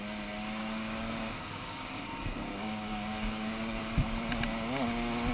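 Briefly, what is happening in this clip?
Gas Gas EC 125 two-stroke enduro engine heard on board while riding, its note climbing and dropping back again and again as the revs rise and fall through the gears. A few sharp knocks sound along the way.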